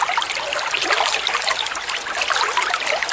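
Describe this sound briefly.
Flowing water trickling steadily, an even, unbroken patter of small splashes.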